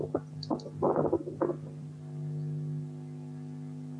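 Low steady electrical hum on a Zoom call's audio, with a few short, faint sounds in the first two seconds and then only the hum.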